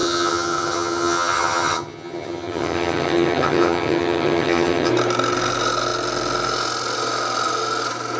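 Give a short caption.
Lathe motor humming steadily while a cutting tool scrapes and shaves the face of a spinning wooden horn blank. The cutting noise breaks off briefly several times as the tool comes off the wood.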